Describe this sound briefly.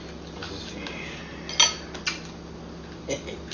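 Chopsticks and spoons clicking and tapping against ceramic soup bowls while eating noodle soup: scattered light clicks at irregular intervals, over a low steady hum.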